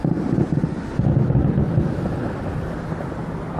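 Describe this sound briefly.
Aerial firework shells bursting a kilometre or two away: several booms come in clusters.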